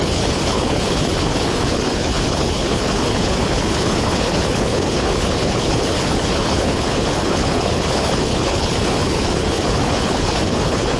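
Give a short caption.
Steady, loud, low rushing noise of flight picked up by a camera carried aloft on a small aircraft, unbroken and unchanging throughout.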